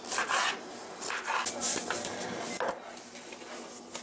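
Food-prep noises: a knife scraping and cutting on a cutting board in a few short strokes, then three sharp clicks about two-thirds of a second apart. It softens near the end to the quieter sound of hands working ground-meat mixture in a steel pot.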